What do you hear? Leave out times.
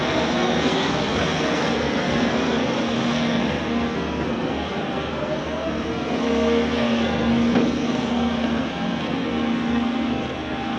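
Caterpillar hydraulic excavator running steadily under work. A whine rises and falls in pitch several times as the hydraulics move, and there are a few sharp knocks.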